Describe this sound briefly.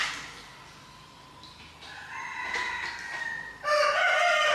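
A rooster crowing.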